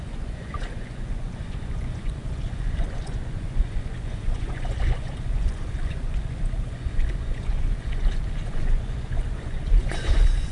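Wind buffeting an action camera's microphone as a steady low rumble, with water lapping, and a brief louder rush of noise near the end.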